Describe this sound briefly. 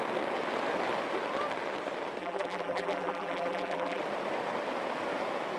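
Steady rain falling, an even hiss of drops hitting the ground and nearby surfaces.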